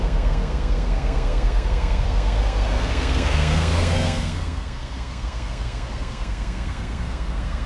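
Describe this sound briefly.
Road traffic on a wet road, led by a diesel double-decker bus, a Dennis Trident 2, pulling round a roundabout.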